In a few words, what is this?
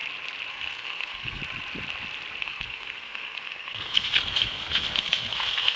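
rain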